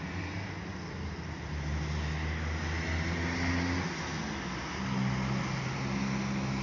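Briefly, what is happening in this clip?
Road traffic on a rain-wet multi-lane street.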